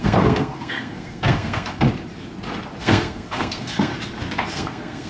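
A few short, irregular knocks and thuds from people moving about a stage set, the loudest near the start and about one and a half seconds in, then fainter ones.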